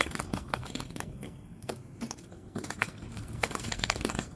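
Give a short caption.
Butterfly wings fluttering.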